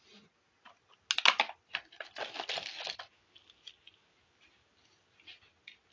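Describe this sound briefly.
Small plastic toys handled and set down on a tabletop.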